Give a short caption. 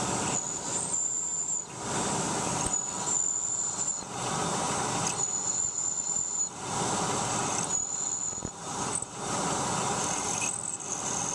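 CNC milling machine spindle running under a steady hiss of flood coolant spray.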